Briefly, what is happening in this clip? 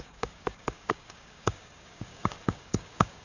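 Wooden baton striking the spine of a knife set into a short upright log, batoning it to split the wood.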